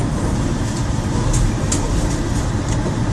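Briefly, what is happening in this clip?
Aeroexpress electric train heard from inside the car, rolling slowly into the station with a steady low rumble of wheels and running gear.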